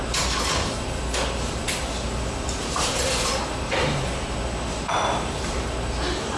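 Coffee shop crockery and cutlery clinking and knocking several times, the loudest a ringing clink about four and a half seconds in, over a steady low room hum.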